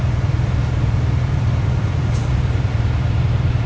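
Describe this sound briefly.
LOTES city bus engine idling, heard from inside the passenger cabin as a steady low hum while the bus stands still.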